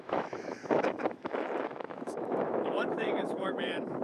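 Gusty wind buffeting the microphone, with an indistinct voice talking near the end.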